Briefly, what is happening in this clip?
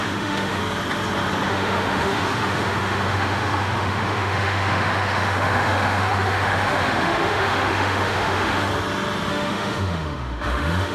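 IHI 45J mini excavator's diesel engine running steadily while the boom and swing are worked.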